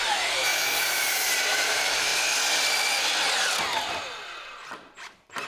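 DeWalt sliding compound miter saw cutting 2x10 lumber, its high motor whine sliding down in pitch as the blade winds down after a cut. The sound fades out about three and a half seconds in.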